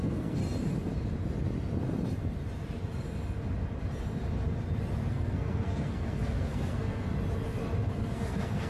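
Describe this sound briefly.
Norfolk Southern double-stack intermodal freight train rolling past, a steady heavy rumble of wheels and cars.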